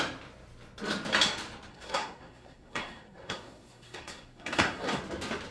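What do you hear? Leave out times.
Sheet-metal rear access panel of a gas range being fitted back into place: a string of faint scrapes and knocks as the panel slides and bumps against the cabinet.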